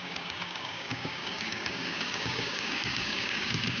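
Model railway diesel multiple unit running along the track: a steady whirr of the motor and wheels that grows a little louder, with a few clicks near the end.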